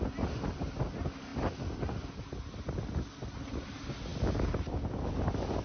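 Heavy wind buffeting on the microphone over the rush of water and spray from a boat running at speed across open sea, a little louder from about four seconds in.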